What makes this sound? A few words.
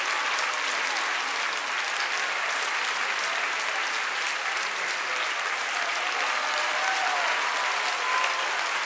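applause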